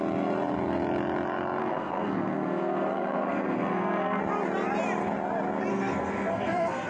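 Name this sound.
motorcycle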